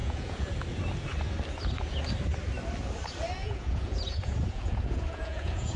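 Steady low rumble of movement and wind on the microphone, with irregular clicks and knocks throughout and faint voices in the background.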